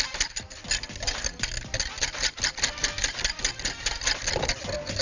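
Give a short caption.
Wire balloon whisk beating hollandaise sauce in a glass bowl.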